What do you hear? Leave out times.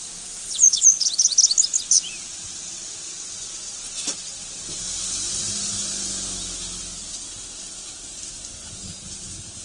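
Japanese wagtail calling.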